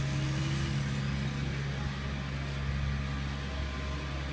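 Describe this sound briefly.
Heavy truck's diesel engine idling with a steady low hum, over street noise.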